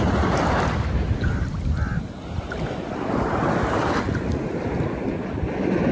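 Sea surf washing onto a beach on the Gulf of Oman, surging and easing in swells, loudest about half a second in. Wind rumbles on the microphone.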